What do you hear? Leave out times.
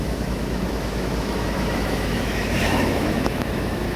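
Low, steady rumble of motorbike engines on a road, with faint engine tones.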